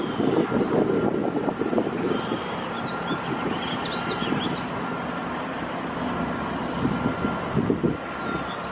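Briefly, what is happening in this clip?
Steady rumble of road traffic mixed with wind gusting on the microphone.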